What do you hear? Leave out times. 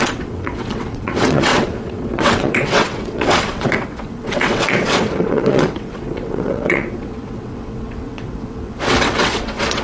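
Crumpled brown wrapping paper crinkling and rustling in a cardboard box as a cat paws and burrows through it, in irregular bursts with short quiet pauses.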